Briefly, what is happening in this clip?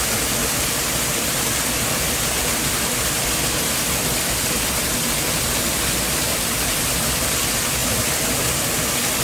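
Small waterfall pouring steadily in several streams over a rock ledge and splashing into a shallow pool, an even rushing of water.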